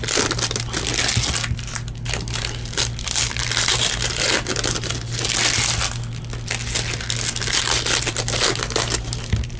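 Foil trading-card pack wrappers crinkling and tearing as they are ripped open by hand, in an irregular, busy crackle throughout.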